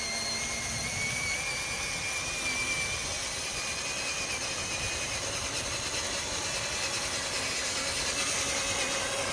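Battery-powered electric motor of a homemade ride-on toy truck whining steadily as it drives, a high thin whine that rises slightly near the end, over a steady rushing noise.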